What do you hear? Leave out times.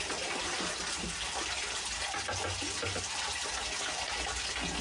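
Steady rush of running water, with a few light clicks and knocks of handling.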